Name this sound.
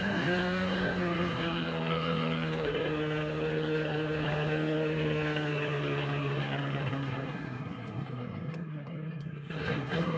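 scooter engine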